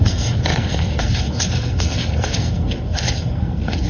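Magic: The Gathering cards being flicked through by hand, each card slid off the front of the stack to the back: a string of irregular soft snaps and swishes, roughly two or three a second.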